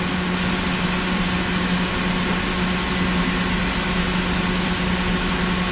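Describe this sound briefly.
Konstal 105Na tram standing still with its electrical equipment running: a steady low hum with a fainter higher whine over a constant hiss.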